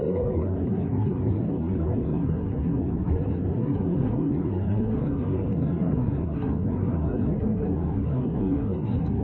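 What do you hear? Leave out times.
Jet airliner engines at takeoff thrust, heard from inside the cabin over the wing. A steady, loud rush of engine and air noise runs through the takeoff roll, liftoff and first climb.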